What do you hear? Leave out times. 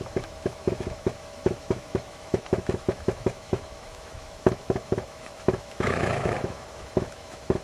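A horse's hooves beating in a quick, even rhythm on the arena footing.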